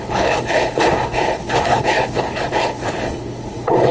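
Chef's knife finely dicing a jalapeño on a cutting board: a quick, even run of light chopping strokes, then a short pause and a louder knock near the end.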